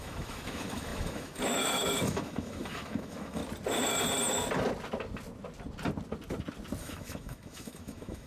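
Two short mechanical whirring bursts from a sailboat's deck gear, each just under a second and about two seconds apart, over gusty wind on the microphone.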